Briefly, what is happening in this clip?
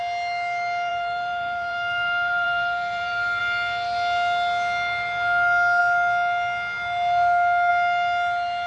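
Federal Signal 2001-SRNB electromechanical outdoor warning siren sounding its steady full-alert tone at one unchanging pitch, swelling and fading slowly as the single horn rotates.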